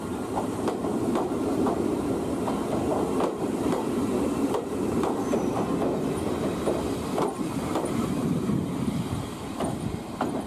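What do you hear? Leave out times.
Nagano Electric Railway 3500 series electric train rolling through station tracks, its wheels clattering over rail joints and points with a few brief, faint squeals.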